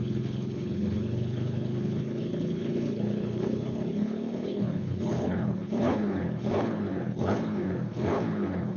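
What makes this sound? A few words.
motorcycle exhaust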